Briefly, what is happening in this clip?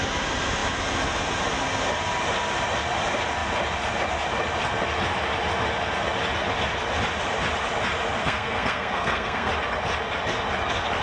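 Stainless-steel passenger train cars rolling slowly past on jointed track.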